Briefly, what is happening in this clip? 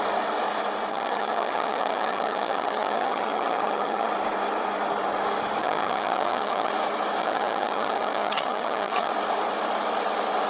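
Steady, loud static hiss of heavily amplified background noise, with a few faint short clicks.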